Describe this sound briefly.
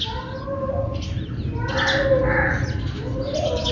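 House sparrows chirping, many short chirps overlapping throughout, with wings flapping as birds fly in and out.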